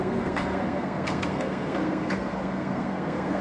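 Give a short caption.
Semi-automatic labeling machine for round bottles running with a steady motor hum. Irregular sharp clicks and clacks come from the mechanism and the plastic bottles being set in and pressed under the roller.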